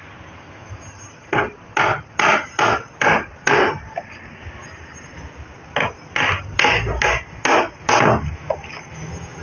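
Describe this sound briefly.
Claw hammer driving nails into the wooden seat boards of a chair.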